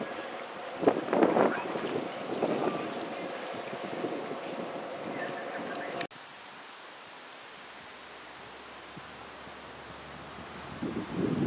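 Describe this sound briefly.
Wind buffeting the microphone over an outdoor background.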